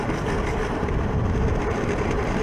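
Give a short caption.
Caster-board wheels rolling fast over asphalt: a steady gritty rumble with a constant hum, with wind buffeting the microphone now and then.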